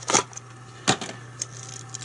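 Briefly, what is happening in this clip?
Plastic fishing-line spool cases and packaging being handled: a scatter of small clicks and light rustling.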